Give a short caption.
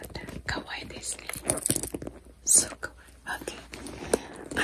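A faux-leather Loungefly crossbody bag being handled and turned close to the microphone. Soft, irregular rubbing and rustling is broken by many brief light clicks.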